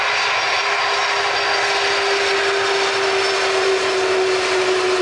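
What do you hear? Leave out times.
Jet engines of a four-engined Boeing 747-400 running loud as the airliner rolls along the runway past, a rushing roar with a whine that falls slowly in pitch.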